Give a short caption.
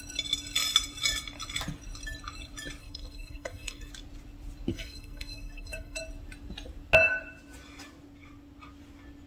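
Glassware clinking and scraping as a cookie-crumb pie crust is mixed in a glass bowl and pressed into a glass pie plate.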